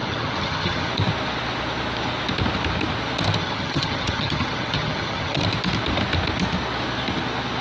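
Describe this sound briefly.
Fast, irregular typing on a computer keyboard.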